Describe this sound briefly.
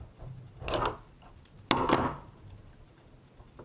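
A small RC helicopter and its parts being handled on a tabletop: about half a dozen scattered clicks, taps and short scrapes.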